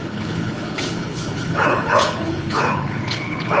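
A dog barking twice in short barks, about two seconds in and again under a second later, over a steady low hum.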